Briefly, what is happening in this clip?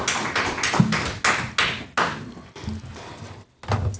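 An irregular run of taps and knocks with rustling, from papers and objects being handled close to a desk microphone.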